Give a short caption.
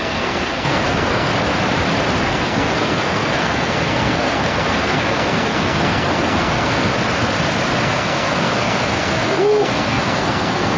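Rushing mountain stream pouring over rocks and small cascades: a steady, loud rush of water.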